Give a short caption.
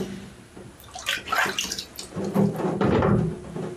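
A wet whetstone being rubbed in steady back-and-forth strokes: two long stretches of scraping with a short pause between.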